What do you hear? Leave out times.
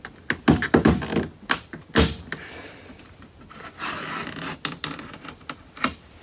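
Plastic push-pin clips being pressed into a carbon fiber rear diffuser.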